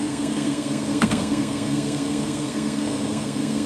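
Steady mechanical hum with a few low steady tones, from a running machine such as a fan or air conditioner, with one short knock a little over a second in.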